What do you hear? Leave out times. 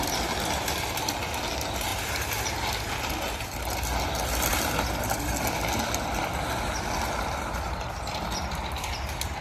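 Children's bicycles with training wheels rolling over wet, slushy asphalt.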